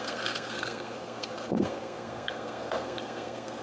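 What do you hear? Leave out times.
A toddler's hands on a plastic high-chair tray while picking at Cheerios.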